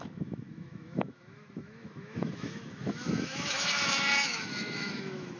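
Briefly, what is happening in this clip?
Turbocharged Ski-Doo Summit 800 snowmobile (Garrett ball-bearing turbo).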